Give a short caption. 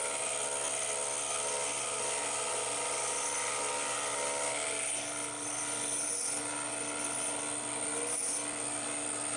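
Taig lathe spindle motor running under load as the tool takes a light cut into the steel chuck jaws, a steady whine of several tones.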